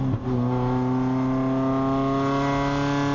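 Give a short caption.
Spec Miata's four-cylinder engine heard from inside the race car's cabin, running hard under racing load, its pitch climbing and dropping at each gear change.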